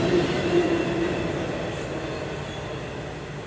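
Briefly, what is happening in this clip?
Double-stack container cars of a freight train rolling by on jointed track: a steady noise of wheels on rails.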